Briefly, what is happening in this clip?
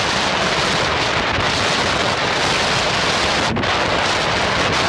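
Strong wind blowing across the microphone in a loud, steady rush, with small lake waves breaking along the shore.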